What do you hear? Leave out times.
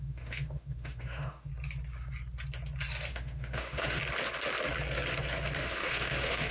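Tortilla chips crunching faintly as they are chewed.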